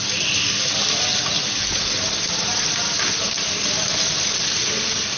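Chicken spring rolls frying in hot oil: a steady sizzle with small crackles, fading out near the end.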